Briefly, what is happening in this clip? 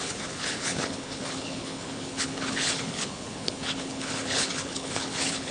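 Crochet hook and yarn rustling close to a clip-on microphone as stitches are worked, with soft scratches and a few sharper clicks.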